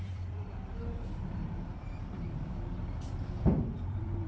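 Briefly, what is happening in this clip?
Heavy diesel engine of earthmoving machinery working, its pitch stepping up and down as the revs change.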